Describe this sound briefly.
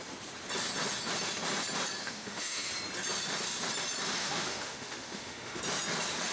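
Steel wheels of slow-rolling CSX hopper cars banging across a railroad diamond crossing, with a high wheel squeal.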